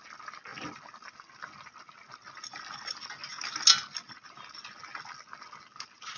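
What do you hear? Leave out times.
Meat and sauce simmering in a steel cooking pot, with scattered clicks and knocks as raisins are tipped in and utensils touch the pot.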